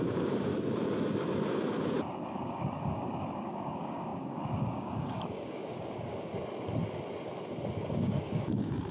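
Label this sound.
rushing noise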